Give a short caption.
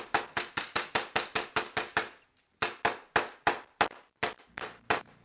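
Metal kitchen mallet pounding shelled pistachios in a sealed plastic zip-top bag on a wooden board, crushing them.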